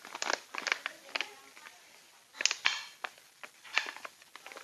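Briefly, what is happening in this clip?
Clear plastic bag of dried root-wood chips crinkling and crackling in short, irregular rustles as it is handled and its tied top is worked open.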